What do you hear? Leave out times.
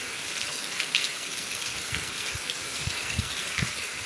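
Steady rushing hiss of heavy rain and running water, with low, irregular rumbles coming and going underneath.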